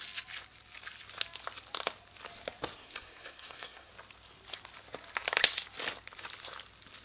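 Hands squishing and stretching jelly cube slime, a sticky glue slime mixed with cubes of magic eraser foam: a run of sticky crackles and pops, thickest about five seconds in.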